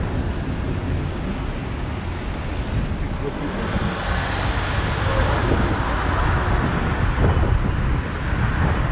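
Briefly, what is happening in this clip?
Car driving in city traffic: steady engine and tyre noise with the sound of surrounding traffic.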